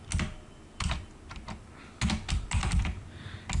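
Typing on a computer keyboard: scattered single keystrokes, with a quick run of several keys a little past the middle.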